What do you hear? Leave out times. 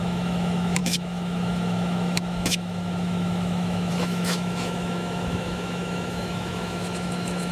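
Flux-core wire welder laying short tack welds on thin sheet steel.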